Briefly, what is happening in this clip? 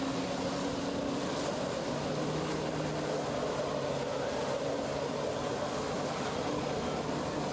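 Jet ski engine running hard to power a Flyboard through its hose, with a steady hiss of spraying water jets. The engine note shifts up and down a little as it runs.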